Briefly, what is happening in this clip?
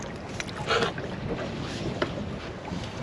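Wind on the microphone and water against a small aluminium boat's hull.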